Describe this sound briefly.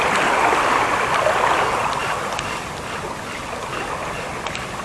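Small sea waves washing over the shallows at the water's edge, in two long surges that rise and fade.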